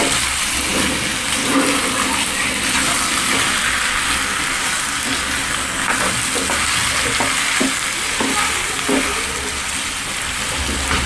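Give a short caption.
Raw chicken pieces and spice masala sizzling in a nonstick pan, with a wooden spatula scraping and knocking against the pan as the mix is stirred, in scattered short clicks over the steady frying hiss.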